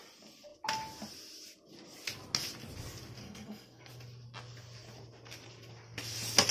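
Sheet of paper being folded and creased by hand on a table: quiet rustles and light taps, a little louder near the end, over a faint steady low hum.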